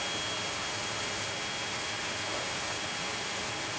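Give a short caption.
DeWalt cordless drill driving a homemade belt sander, running steadily with a high motor whine and the hiss of the sanding belt on a pine board.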